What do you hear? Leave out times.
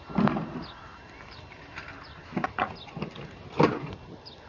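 A few sharp knocks and clatters of objects being handled.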